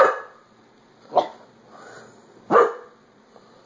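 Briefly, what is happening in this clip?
A dog barking.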